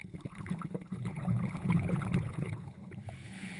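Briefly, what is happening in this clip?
Scuba regulator breathing heard underwater.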